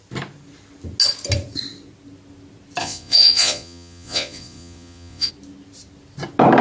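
Several light, scattered clinks of a metal spoon against a small glass spice jar as dried thyme is spooned out of it, over a faint steady hum.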